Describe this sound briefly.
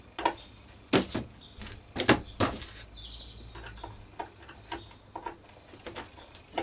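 Scattered clicks and knocks of a screwdriver undoing screws and a plastic cover plate being handled on a vacuum cleaner's housing.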